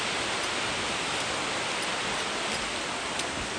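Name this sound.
stream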